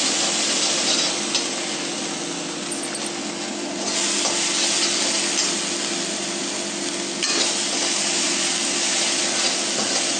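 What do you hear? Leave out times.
Scooped-out pointed-gourd (parwal) pulp sizzling as it fries in oil in a steel kadhai, stirred and scraped with a metal slotted spoon.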